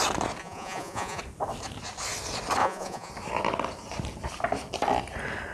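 Pages of a hardcover picture book being turned and handled: a run of soft paper rustles and small taps as a page is lifted, turned over and smoothed flat.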